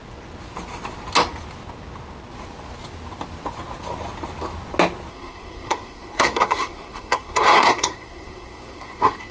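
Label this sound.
instrument cluster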